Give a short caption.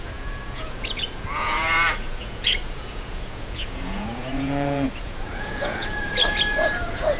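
Farm animals calling.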